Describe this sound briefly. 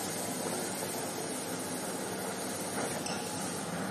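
Electric motor-driven rug-scrubbing machine running over a soaked, soapy carpet while a jet of water sprays across it: a steady mechanical noise mixed with rushing water.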